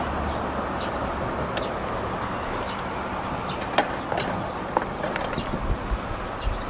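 Wooden chopsticks stirring porridge in an aluminium camping pot, with scattered sharp clicks where they knock against the pot, the loudest about three and a half seconds in, over a steady hiss.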